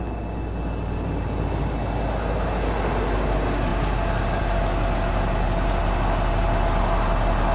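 A low, steady rumbling noise that grows gradually louder, with a faint steady hum coming in partway through.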